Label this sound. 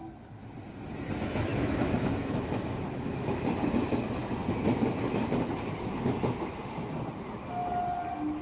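train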